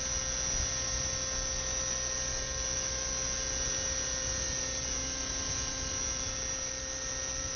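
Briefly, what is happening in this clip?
Radio-controlled model helicopter in flight.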